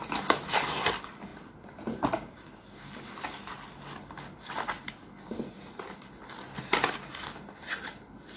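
Cardboard packaging being handled: an inner box slid out of its sleeve and folded open, with faint scattered scrapes, rustles and small clicks.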